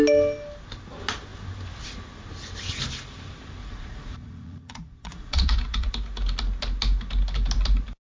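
A phone message notification chime, three quick rising notes, at the start. Then typing on a laptop keyboard: a fast run of key clicks from about five and a half seconds in that stops suddenly near the end, followed by a brief rising tone.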